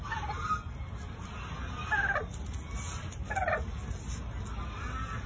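Domestic poultry calling: four short calls about one and a half seconds apart, over a steady low rumble.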